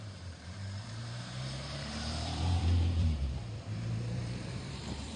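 Cars pulling out and driving past one after another, their engines rising and falling in pitch; the engine noise swells to its loudest about three seconds in as one passes close.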